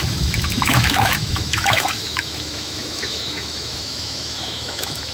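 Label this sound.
water splashing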